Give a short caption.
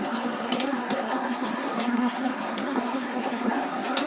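SQ100F electric pipe threading machine running, its die head cutting a thread on the pipe: a steady motor-and-gearbox hum with scattered sharp ticks.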